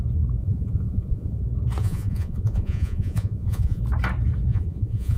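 Pages of a picture book being handled and turned: a series of short paper rustles and flicks from about one and a half seconds in, over a steady low hum.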